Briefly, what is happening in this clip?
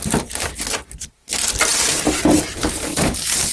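Packaging being handled.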